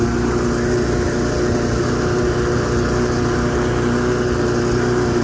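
8.5 hp Briggs & Stratton power-washer engine on a homemade push mower running steadily under load while cutting grass, a loud even engine note with no change in speed.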